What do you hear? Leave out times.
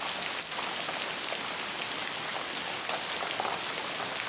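Heavy rain falling steadily, a dense even hiss with a few distinct drop impacts standing out now and then; no thunder.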